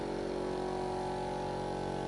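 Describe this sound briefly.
Air compressor running steadily, feeding a gravity-feed paint spray gun whose compressed-air spray adds a constant hiss.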